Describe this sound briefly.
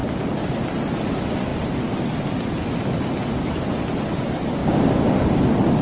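Gale-force typhoon wind buffeting the microphone over heavy surf breaking on rocks, a loud, even noise.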